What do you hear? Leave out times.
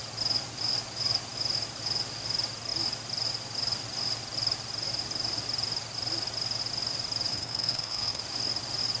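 Crickets chirping: one steady high-pitched trill repeating in an even pulse, over a faint low hum.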